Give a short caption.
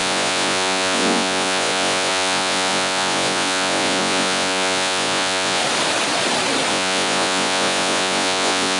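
Steady, unchanging rushing noise.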